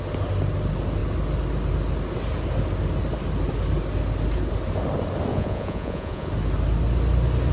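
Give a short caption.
Steady low rumble of a motorboat at sea, with wind buffeting the microphone.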